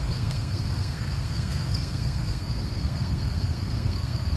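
Insects chirping in a steady, high, evenly pulsed trill, several pulses a second, over a continuous low rumble.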